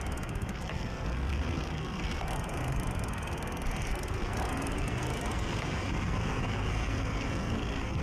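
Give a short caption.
Mountain bike rolling over paved street, heard through a small action camera mounted low on the frame: continuous rumble and rattle of tyres and bike parts, with occasional sharp knocks from bumps.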